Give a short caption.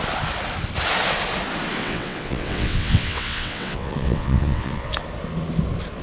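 Wind buffeting the camera microphone.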